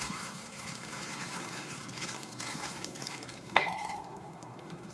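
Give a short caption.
Pot of noodles boiling steadily.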